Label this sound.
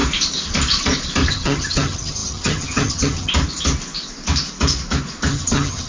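marker pen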